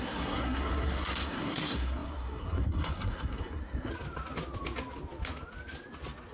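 Sharp clicks and knocks from a plastic socket faceplate and screwdriver being handled as the wires are fitted, the loudest about one and a half seconds in. In the background a faint siren rises and falls slowly in the second half.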